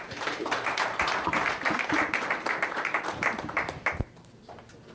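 Audience applauding for about four seconds, then dying away to a few scattered claps.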